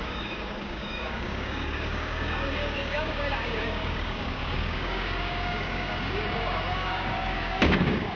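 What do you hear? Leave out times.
Forklift engine running steadily as it takes on and carries a load.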